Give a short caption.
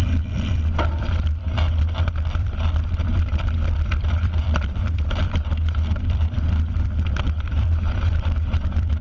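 A mountain bike ridden fast on a muddy dirt forest track, heard from a handlebar-mounted action camera: steady wind buffeting and low rumble on the microphone with tyre noise and frequent small clicks and rattles from the bike over bumps.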